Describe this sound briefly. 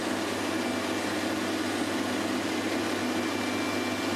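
Mini metal lathe running steadily, its spindle turning an aluminium workpiece, with a motor hum and whir.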